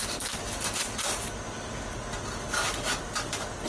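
Scattered clicks, taps and crinkly rustles of hands working at the paper and foil wrapping on an old outboard motor. The clicks come in two clusters, one early and one about two and a half seconds in.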